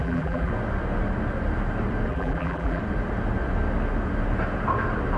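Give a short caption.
Steady low rumble and hiss of a gondola cable-car cabin riding along its haul rope, heard from inside the cabin.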